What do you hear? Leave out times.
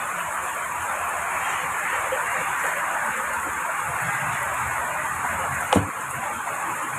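Heavy rain falling steadily.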